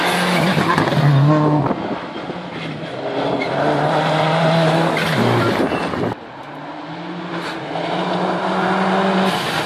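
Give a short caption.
Rally cars, Subaru Imprezas among them, driving fast past on a loose gravel stage: engines revving up hard and stepping down through the gears, with the hiss of tyres on gravel.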